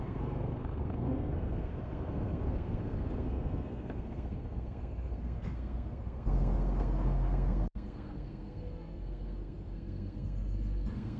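Motorcycle engine running with wind noise on the microphone while riding. The low rumble gets louder about six seconds in, and there is an abrupt cut a little later.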